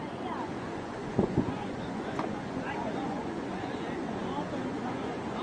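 Steady rush of a shallow river running over rocks, with people's voices calling faintly in the water. Two sharp knocks about one and a half seconds in.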